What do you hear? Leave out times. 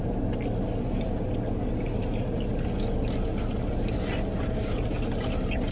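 Steady low hum inside a parked car, with scattered faint clicks and scrapes of plastic forks against plastic takeout containers.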